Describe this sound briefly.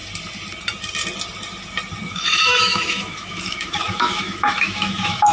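Whole spices (fennel seeds, bay leaves and cloves) frying in hot oil in a metal pressure cooker with a light sizzle.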